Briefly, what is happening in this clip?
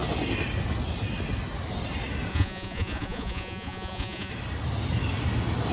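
Intermodal freight cars of a passing freight train rolling by.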